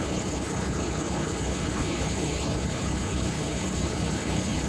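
A steady low mechanical hum over an even background noise, with no rise, fall or break.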